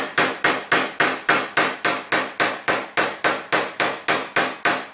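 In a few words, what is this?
hammer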